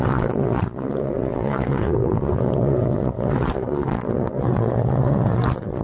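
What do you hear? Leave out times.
Dishwasher wash pump running with a steady low hum while spray jets pelt water against the rack and the waterproof camera housing inside the tub.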